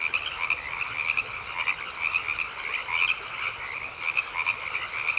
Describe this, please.
Soundscapes > Nature
Frog Creek Ambience
Ambient sound of a creek at night in Ojai, CA. Frogs in foreground, crickets in background. Recorded with a shotgun mic + stereo field recorder to create a wide image.
night, ambient